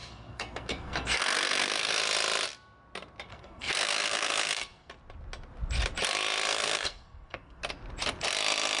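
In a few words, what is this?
impact wrench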